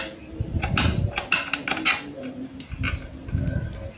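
Irregular sharp clicks, about half a dozen, with dull handling bumps, as multimeter probes are worked against the terminals of a blender's push-button switch.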